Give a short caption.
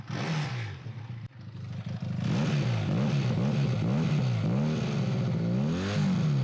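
Benelli Leoncino 500's parallel-twin engine revved by hand at a standstill.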